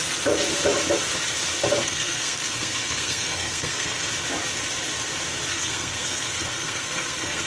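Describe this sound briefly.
Small fish sizzling steadily as they fry in a metal kadai on a gas stove.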